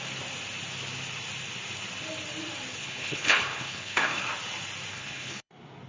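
Batter-coated bitter gourd rings deep-frying in hot oil, a steady sizzle, with a steel slotted spoon stirring and knocking twice against the pan about three seconds in as the fully roasted rings are being scooped out. The sizzle cuts off abruptly about five seconds in.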